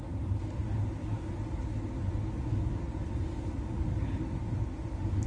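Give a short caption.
Steady low rumble of a passenger train running along the track, heard from inside the coach.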